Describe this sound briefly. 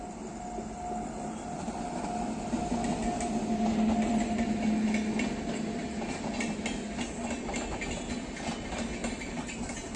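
Electric-hauled express train with red LHB coaches running through a station at speed without stopping.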